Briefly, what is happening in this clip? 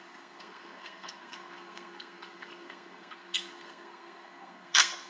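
Someone drinking from a glass: faint small clicks.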